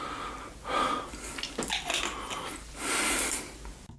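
A man breathing out heavily about three times close to the microphone after gulping water, with a few wet mouth clicks between the breaths.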